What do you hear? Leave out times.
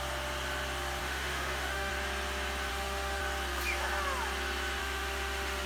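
Engine of a mobile boat hoist (travel lift) running steadily as the lift carries a sailboat in its slings, a low hum with a faint high tone pulsing regularly above it.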